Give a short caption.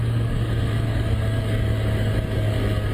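Motorcycle engine running steadily at road speed under a constant rush of wind.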